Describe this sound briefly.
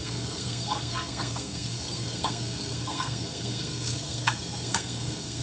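Sliced garlic frying in hot oil in a skillet, a soft steady sizzle, with a few sharp clicks of a wooden spatula stirring against the pan. A steady low hum runs underneath.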